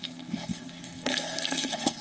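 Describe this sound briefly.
A long-handled metal digging spade jabbing and scraping into hard, dry clay soil at a rice-field crab burrow.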